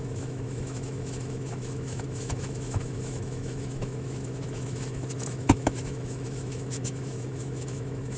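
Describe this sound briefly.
Soft pats and taps of hands kneading a ball of dough on a stone countertop, over a steady low electrical-sounding hum.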